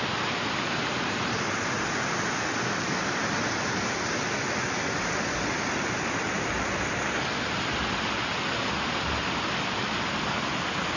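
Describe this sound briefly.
Small waterfall cascading through a narrow rock channel in a forest creek: a steady, even rush of water.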